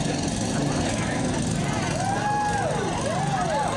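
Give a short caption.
A snowblower's small engine running steadily.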